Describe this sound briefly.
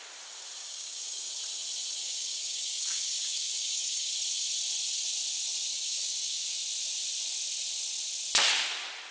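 Four rifle shots from a Savage Model 11 Lightweight Hunter bolt-action rifle in 6.5mm Creedmoor, each a single sharp crack.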